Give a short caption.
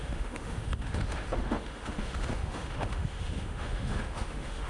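Mountain bike riding fast along dirt forest singletrack: tyres rolling over earth and leaf litter, with clicks and rattles from the bike over bumps and wind buffeting the microphone.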